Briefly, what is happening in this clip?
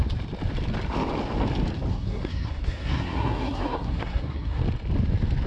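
Wind buffeting the microphone on a fast downhill trail ride, with the rough rumble and rattle of the ride over the forest trail.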